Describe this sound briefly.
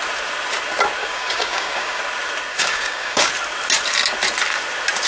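Scattered light metallic clicks and clinks of GAZ-66 carburetor parts being handled and fitted together on a metal sheet.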